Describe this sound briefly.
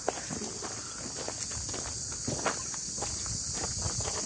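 Footsteps on a gravel and dirt path, an irregular run of scuffs and steps from people walking, over a steady faint hiss.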